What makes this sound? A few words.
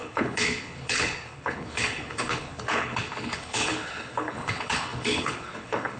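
car jack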